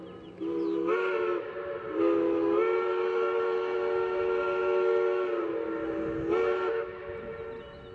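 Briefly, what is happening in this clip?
Train horn, a chord of several notes, sounding the grade-crossing signal: two long blasts, a short one and a final long one.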